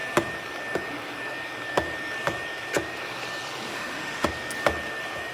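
Stick blender running in a pot of tomato soup, a steady motor whine. A few light knocks come through as the blender is worked up and down in the stainless steel pot.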